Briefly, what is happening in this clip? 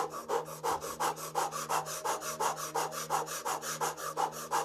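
A woman's rapid, forceful breathing through pursed lips.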